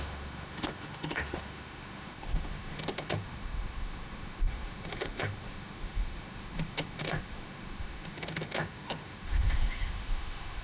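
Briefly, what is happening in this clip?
Hand chisel cutting into hardwood.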